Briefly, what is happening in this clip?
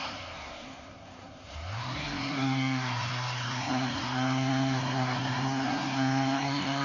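A steady, pitched motor-like drone.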